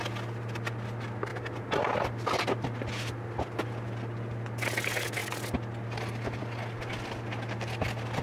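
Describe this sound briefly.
Paper towel rubbing and scrubbing the plastic cover of a Singer Simple sewing machine, cleaning off grime, in irregular scratchy strokes with scattered knocks of the plastic shell being handled. A steady low hum underneath.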